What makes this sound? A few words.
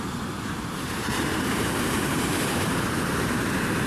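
ocean surf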